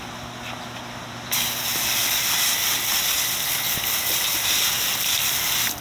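Garden hose spray nozzle opened about one and a half seconds in, spraying water in a steady hiss over a plastic canister-filter part for about four seconds, then shut off abruptly. Faint clicks of the part being handled come before the spray.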